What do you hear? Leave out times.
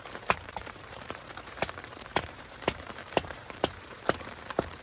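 Food sizzling on a grill.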